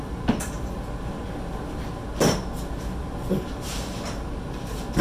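A few short knocks and clatters of kitchenware being handled, the loudest a sharp knock about two seconds in and another near the end, over quiet kitchen room tone.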